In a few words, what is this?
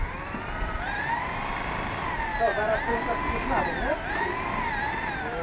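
singing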